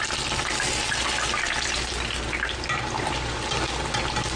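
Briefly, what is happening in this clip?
Battered eggplant slices deep-frying in a pan of hot oil.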